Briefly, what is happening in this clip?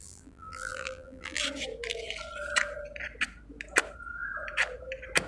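A small matchbox and safety matches being handled: a series of sharp clicks and scrapes as a match is taken out and struck against the side of the box.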